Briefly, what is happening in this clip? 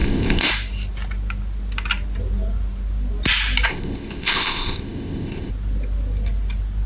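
Die-cast toy cars being handled: sharp clacks as cars are set down on a hard surface, between short spells of rattling as they are moved about and rummaged through.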